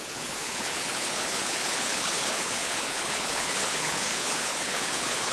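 Steady rushing of a waterfall, white water pouring down a narrow rock chute. It grows a little louder about half a second in, then holds even.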